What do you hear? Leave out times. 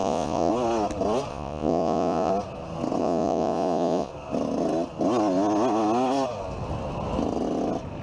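250-class dirt bike engine revving hard as the rider races a wooded trail, its pitch climbing and falling constantly with the throttle.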